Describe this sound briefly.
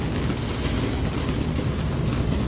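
Ground fountain firework spraying sparks: a steady hiss with a few faint crackles.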